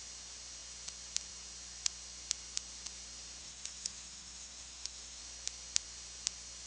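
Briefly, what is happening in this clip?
No game sound: a steady electrical hum and hiss from the recording itself, broken by scattered sharp clicks and crackles at irregular intervals.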